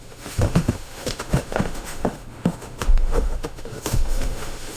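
Cardboard shipping box being handled and opened by hand: flaps folding back and cardboard scraping and rustling, with irregular taps and knocks from the handling and a few low thumps a little past the middle.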